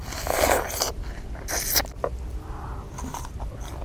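Biting into and chewing a crisp wax apple (mận), crunching loudly about half a second to a second in and again near two seconds, with smaller crunches after.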